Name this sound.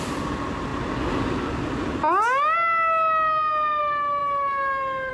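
fire truck siren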